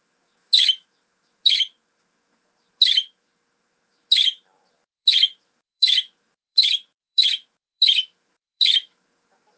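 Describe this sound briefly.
Budgerigar calling.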